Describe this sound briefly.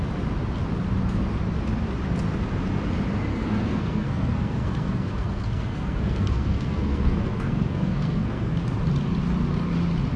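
City street ambience dominated by the low rumble of passing road traffic, swelling and easing as vehicles go by.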